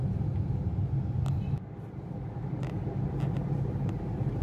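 Car cabin noise while driving: a steady low engine and road rumble, with a few light clicks and rattles. The rumble dips briefly about two seconds in, then picks up again.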